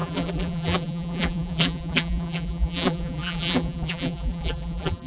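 Footsteps crunching in leaf litter and handling of a wet canvas tent: irregular sharp crackles and clicks, a few a second, over a low steady rumble.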